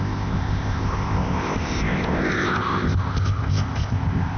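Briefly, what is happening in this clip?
Road traffic going by on a busy street: cars and trucks passing.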